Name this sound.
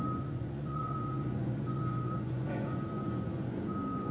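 reversing alarm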